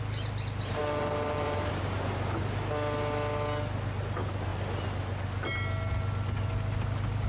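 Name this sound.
ship horn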